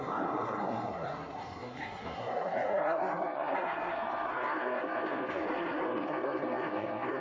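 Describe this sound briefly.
CF-188 Hornet (CF-18) fighter's twin jet engines running in afterburner during a fly-past: a loud, continuous roar.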